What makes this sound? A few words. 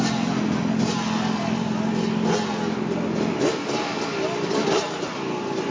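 motorcycle engine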